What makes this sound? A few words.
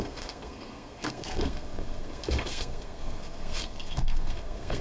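cat toy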